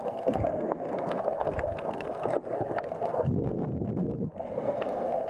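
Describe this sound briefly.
Muffled gurgling and swishing of water against a camera held underwater.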